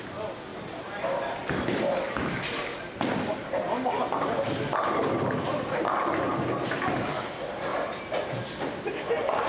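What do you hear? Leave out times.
Bowling alley din: steady background chatter of many voices, broken by several sharp crashes and thuds of balls and pins on the lanes.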